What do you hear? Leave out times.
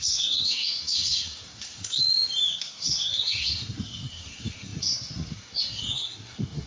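Oriental magpie-robin singing: a long, varied run of clear whistled phrases, many notes sliding up or down, with short pauses between them. A low rumbling noise runs underneath.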